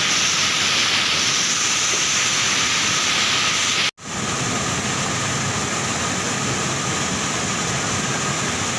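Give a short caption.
Steady rushing of a large waterfall, white water pouring over a wide rock ledge.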